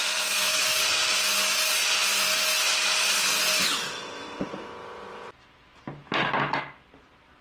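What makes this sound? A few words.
miter saw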